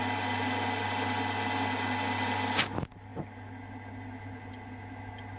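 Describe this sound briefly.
Milling machine running steadily as a 1/8-inch end mill cuts a full quarter-inch-deep slot through a cast-iron drill-head casting, a constant machine hum.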